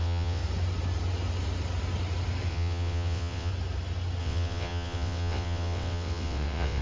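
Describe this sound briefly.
MBTA commuter rail train passing at close range behind an F40PH-3C diesel locomotive: a steady low diesel drone with the coaches' wheels rolling on the rails.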